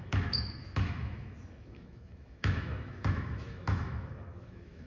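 A basketball dribbled on a hardwood gym floor: two bounces, a short pause, then three more bounces about 0.6 s apart, each ringing on in the hall's echo.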